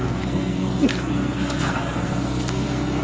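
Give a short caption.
Diesel engine of a Sumitomo hydraulic excavator running steadily.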